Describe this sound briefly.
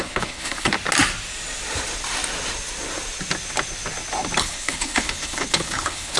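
Irregular clicks, taps and clatter of plastic and metal as an aftermarket single-DIN car stereo is worked loose from the dashboard: its detachable faceplate comes off and thin improvised tools are pushed into the release slots beside it.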